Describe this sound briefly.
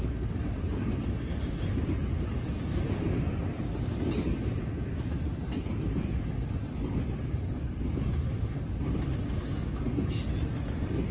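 Double-stack intermodal container cars of a freight train rolling past on the rails: a steady, loud rumble of steel wheels on track, with occasional faint clicks.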